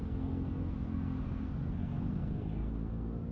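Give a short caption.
Motor vehicle running steadily with a deep engine and road rumble.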